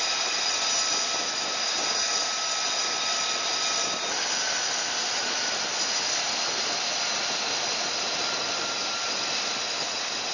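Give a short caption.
Jet engines running on an aircraft carrier's flight deck, led by an F-35C Lightning II's turbofan.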